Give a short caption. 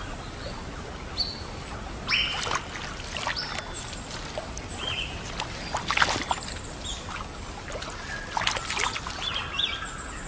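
River water splashing and dripping as a net is hauled and handled at the water's edge, with scattered knocks. Many short, high chirps sound throughout.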